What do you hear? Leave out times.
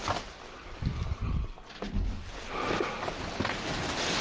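Rummaging through rubbish in a metal skip: plastic bags and sheeting rustling and crackling as they are pushed aside, with scattered knocks and clatters of items being moved.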